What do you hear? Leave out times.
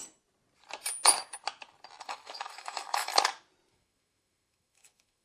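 Metal clinking and jingling as a sprocket tab washer is handled and fitted onto the splined front sprocket shaft of a motorcycle, in two spells of clinks.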